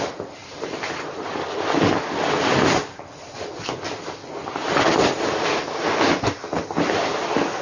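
Vinyl of a partly deflated inflatable swimming pool rustling and crinkling as it is squeezed and folded by hand, in irregular swells that are loudest about two and five seconds in.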